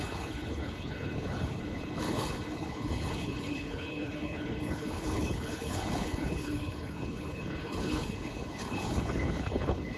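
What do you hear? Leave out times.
Freight train of autorack cars rolling through a grade crossing: a steady rumble of steel wheels on rail, with repeated clacks as the trucks pass over rail joints. Steady high tones ring over it throughout, fitting the crossing's warning bell sounding while the signals flash.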